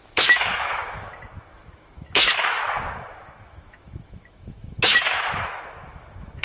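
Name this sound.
rifle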